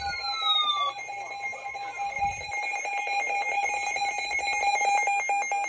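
Weather alert radio sounding its alert alarm: a steady, piercing high tone that pulses rapidly. Two falling-pitch sweeps fade out about a second in.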